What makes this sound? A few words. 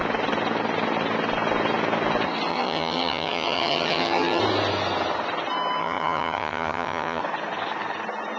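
helicopter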